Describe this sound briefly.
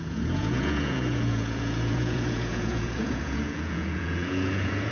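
Motor-vehicle engine running steadily.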